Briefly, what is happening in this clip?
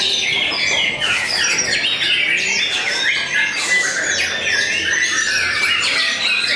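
White-rumped shama (murai batu) singing a fast, varied, unbroken stream of whistles, chirps and trills. It is in contest form.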